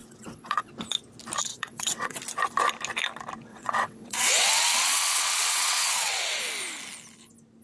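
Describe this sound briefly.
Scattered small clicks and taps of hands handling metal hinge plates on a PVC pipe.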